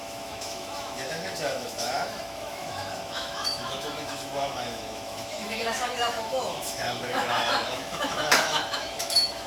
Soundscapes > Indoors
Bar Albuixech
This audio contains sounds inside a bar like plates,forks,voices at Albuixech,Spain.
FORKS, PLATES, SPOONS